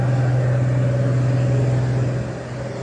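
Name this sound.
hum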